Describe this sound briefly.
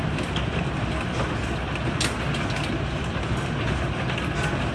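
Hail and heavy rain pelting a wooden deck: a dense, steady downpour with many sharp ticks of hailstones striking the boards and railing.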